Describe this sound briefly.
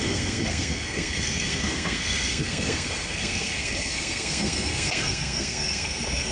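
Steam locomotive running slowly in towards the station with a steady low rumble.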